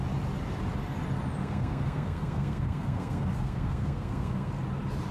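Steady low drone of a car's engine and road noise, heard from inside the car as it drives slowly along.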